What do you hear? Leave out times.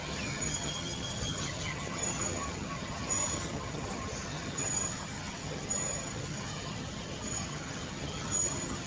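Steady low rumble of outdoor background noise, like road traffic.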